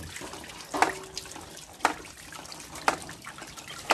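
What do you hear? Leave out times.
Water trickling and splashing through a pump-fed PVC-pipe miniature waterfall.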